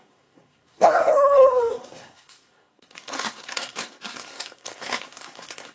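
A puggle gives one long howl about half a second in, falling in pitch at its end. From about two and a half seconds in, a dog tears and crinkles through paper wrapping, a steady irregular crackling.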